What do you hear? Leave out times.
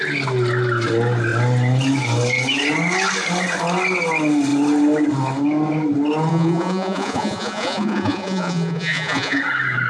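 Seat Ibiza hatchback's engine revving up and down again and again as it is thrown through tight turns, with the tyres squealing in several stretches.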